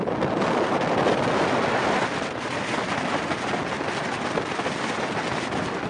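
Wind rushing over the microphone and water hissing past the hull of a rigid hull inflatable boat (RIB) under way at speed. The sound is a loud, steady rush.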